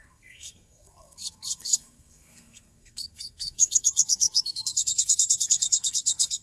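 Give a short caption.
Olive-backed sunbird singing.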